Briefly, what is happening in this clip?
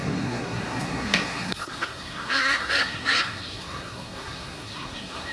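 Waterfowl calling: a quick run of three calls.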